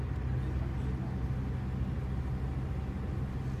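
Steady low engine drone and road noise, heard from inside a moving vehicle.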